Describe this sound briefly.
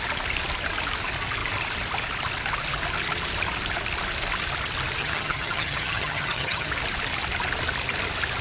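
Steady rushing of running water, like a stream or fountain.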